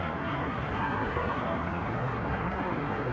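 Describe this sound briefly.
Road traffic in a tunnel: a steady, dense rush of tyres and engines.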